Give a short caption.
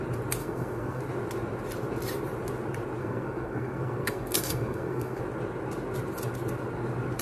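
Hand crafting noises: scattered small clicks and snips from scissors and tape being handled, over a steady low hum.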